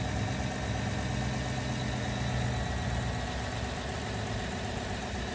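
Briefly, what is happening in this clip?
2016 Chevy Tahoe's 5.3-litre V8 idling steadily, just restarted after a thermostat and coolant temperature sensor replacement to circulate the coolant and check for leaks.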